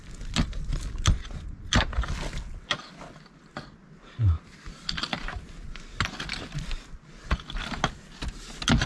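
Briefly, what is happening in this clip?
Metal digging tools striking and scraping stony ground: irregular sharp clinks of steel on rock, with dirt and gravel scraped and shifted between the strokes.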